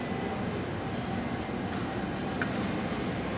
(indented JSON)
{
  "title": "대한민국 서울특별시 서초구 서초3동 741-2 - Seoul Arts Center, Construction Yard",
  "date": "2019-09-11 05:11:00",
  "description": "Seoul Arts Center, Construction Yard, students practising traditional percussion.\n국립국악원 야외 공사장, 사물놀이 연습",
  "latitude": "37.48",
  "longitude": "127.01",
  "altitude": "86",
  "timezone": "Asia/Seoul"
}